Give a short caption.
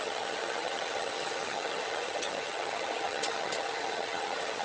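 Steady electrical or ventilation hum and hiss, with a few faint, separate clicks of FANUC teach pendant keys being pressed.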